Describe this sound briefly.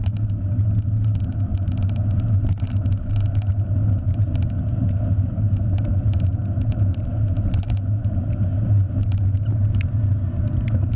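Steady loud rumble of wind and trail noise on a handlebar-mounted camera as a mountain bike rolls fast over a dirt trail, with frequent small knocks and rattles from the bike jolting over bumps.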